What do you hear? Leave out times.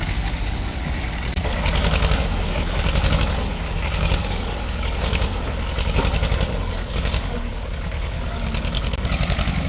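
Old Escorts tractor's diesel engine running hard as it pulls a trolley loaded with sand.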